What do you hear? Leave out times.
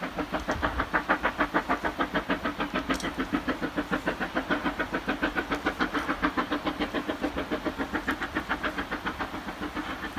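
Vale of Rheidol Railway No 7, a narrow-gauge 2-6-2 steam tank locomotive, working a train up the valley with a fast, even chuffing of its exhaust beats, heard from a distance across the valley.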